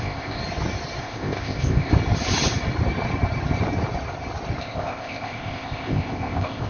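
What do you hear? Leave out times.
Class 66 diesel-electric freight locomotives, with EMD two-stroke V12 engines, running as they haul a freight train past at walking pace.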